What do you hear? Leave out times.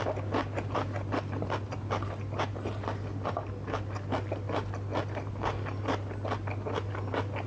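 Close-miked eating by hand: chewing and mouth clicks, and fingers scraping and pressing rice with sambal on a banana leaf.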